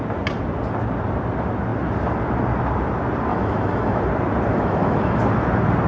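Steady low rumble of distant road traffic, slowly growing louder, with a few faint sharp clicks from a spade digging into soil, the clearest about half a second in.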